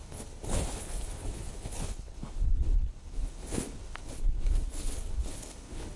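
A saree's fabric rustling as it is handled and spread out by hand, with irregular brushing sounds and a few low, dull handling thumps.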